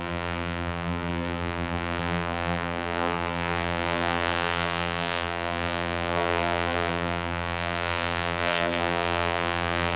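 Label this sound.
ocean waves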